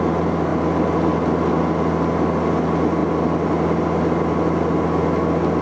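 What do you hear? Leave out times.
Saab 340B's twin General Electric CT7 turboprops and propellers running, heard inside the cabin from a window seat beside the engine. A steady drone with a low propeller hum and a thin high tone over a constant rush of air.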